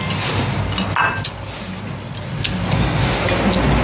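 Metal spoons clinking and scraping against ceramic plates, with one louder clatter about a second in and a few lighter clicks, over a low steady hum.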